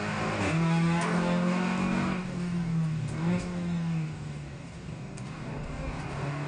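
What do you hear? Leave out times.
Race touring car engine heard from inside the cockpit, pulling hard with its pitch climbing through the gears and dropping sharply at each upshift. It eases off and goes quieter under braking for slow corners a few times.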